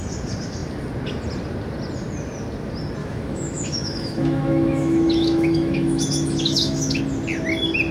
Soundscapes > Urban
BELLLrg Sunday Bells June GILLE GRAZ ReynoldsType4 Binaural 48-24
city, binaural, spatial, Ambisonics, bell, church